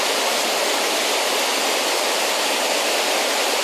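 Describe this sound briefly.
Steady rush of flowing river water, an even hiss without change.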